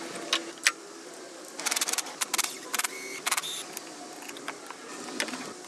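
Ratchet and socket working on intake manifold bolts: scattered sharp clicks and a couple of short runs of rapid clicking, the manifold being unbolted for removal.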